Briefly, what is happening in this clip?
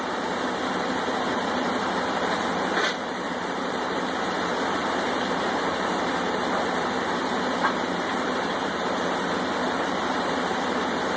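Land drilling rig machinery and engines running with a steady drone, broken by a few sharp metallic clanks.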